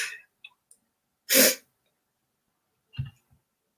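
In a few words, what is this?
person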